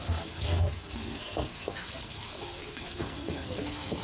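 Spatula scraping and knocking against a metal kadai as chunks of young jackfruit are stirred, the sharpest scrape a little over half a second in, over a faint steady sizzle of frying.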